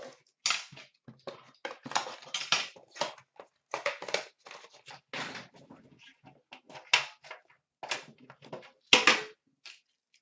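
Hands opening and handling an Upper Deck The Cup metal card tin: a rapid, irregular run of clicks, taps and scrapes of metal and packaging, with a louder knock near the end.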